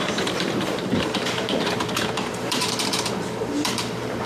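Computer keyboard being typed on: quick, irregular key clicks, with a few sharper keystrokes near the middle.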